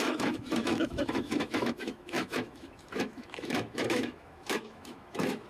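Side panel of a desktop computer tower being fitted back onto the case and pressed shut by hand: a quick, irregular run of clicks and knocks of panel against chassis.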